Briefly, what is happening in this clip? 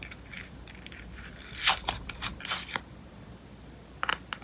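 Plastic cards being pushed out and slid against the stainless-steel plates of a Ridge wallet, in irregular scraping and sliding bursts with small clicks from fingers on the metal.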